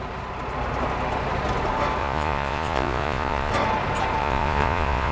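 Landini 65 Blizzard tractor's diesel engine running steadily at low road speed, heard inside the cab, growing a little louder about half a second in, with scattered light clicks and rattles.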